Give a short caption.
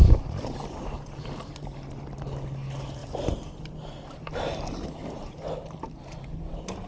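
An inflatable kayak being paddled through reeds: paddle strokes in the water and rustling and knocking against the vinyl hull.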